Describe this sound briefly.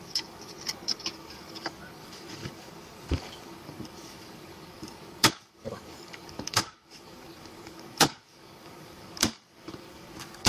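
Small electric drill motor buzzing steadily as it fastens a metal frame-rest strip into a wooden beehive box.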